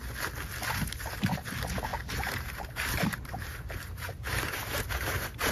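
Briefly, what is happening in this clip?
Guinea pigs chewing hay: faint, rapid crunching and rustling of dry hay, with a couple of louder crunches.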